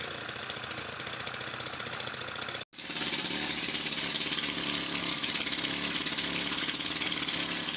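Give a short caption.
Rock-breaking machine hammering at a large boulder: an engine running under a rapid, steady pounding.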